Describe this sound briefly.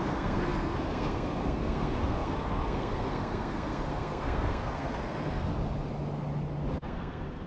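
Ocean surf breaking and washing up a sand beach, with wind buffeting the microphone.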